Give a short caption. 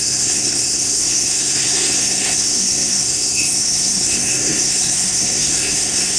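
Dense tropical forest insect chorus: a loud, steady, high-pitched hiss, with faint short chirps recurring now and then.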